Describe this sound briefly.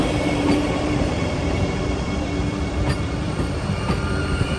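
Vande Bharat Express electric trainset departing, its coaches rolling slowly past with a continuous wheel-and-rail rumble and a steady low hum.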